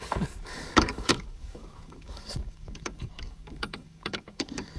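A series of knocks and clicks of the landing net and fishing gear being handled against the side of an aluminium boat, the loudest about a second in, followed by smaller, quieter clicks.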